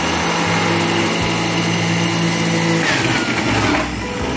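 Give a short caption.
Black & Decker electric juice extractor's motor running steadily while it juices beetroot, carrot and orange.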